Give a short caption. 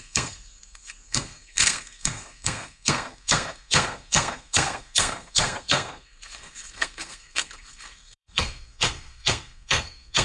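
A blade chopping into bamboo.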